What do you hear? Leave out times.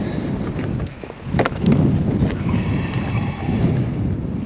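Wind buffeting the microphone.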